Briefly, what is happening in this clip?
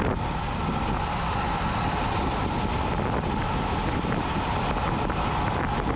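Wind rushing over the microphone of a bicycle descending at speed, a loud steady noise with a faint steady hum underneath.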